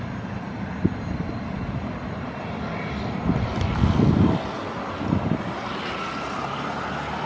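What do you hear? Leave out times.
Boeing 737-800's CFM56-7B turbofan engines running at taxi power as the jet rolls slowly by.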